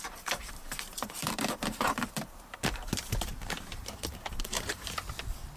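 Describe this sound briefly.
Irregular clicks, taps and knocks of a hand rummaging in a car's centre console and between leather seats, pulling on a charging cable and picking up a phone.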